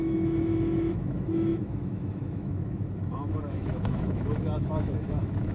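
Steady engine and road noise heard from inside a moving car's cabin, with a vehicle horn sounding for about a second at the start and a short second beep just before one and a half seconds in. Voices and a few sharp clicks come in over the traffic noise in the second half.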